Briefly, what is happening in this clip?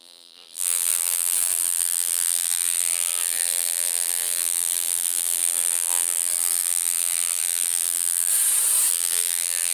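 Garden hose spray nozzle hissing as it jets water onto the dirty fin coil of a rooftop RV air conditioner, rinsing the coil clean.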